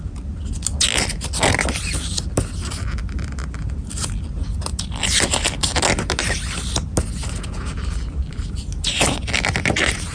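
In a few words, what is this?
paper pages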